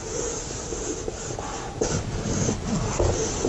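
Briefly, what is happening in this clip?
Mini iron sliding and pressing over fabric on a cardboard egg carton, a faint scratchy rubbing, fusing the fabric on with heat-adhesive paper.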